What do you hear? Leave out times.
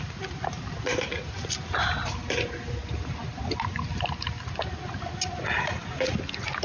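A man gulping water from a bamboo tube, the water sloshing inside it, with scattered sharp clicks over a steady low background.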